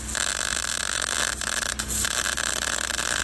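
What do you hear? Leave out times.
Lincoln 140 MIG welder's arc crackling as a steel flange is welded onto a shipping container's steel roof.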